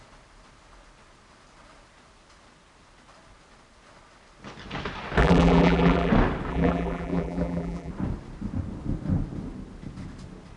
Sound effects > Natural elements and explosions
Lightning strike HQ
The sound of a lightning strike recorded in the city. The Tascam Portacapture X8 recorder was used.
thunderclap, lightning, thunderstorm, nature, weather, explosion, rain, thunder, sparks, storm, electricity, strike, impact, thunder-storm, field-recording